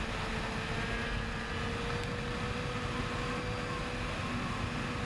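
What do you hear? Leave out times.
Sportbike engine running hard at high revs, with wind rushing over the microphone.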